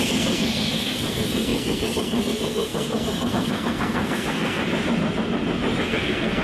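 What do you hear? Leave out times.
GWR Castle class 4-6-0 steam locomotive working hard at speed.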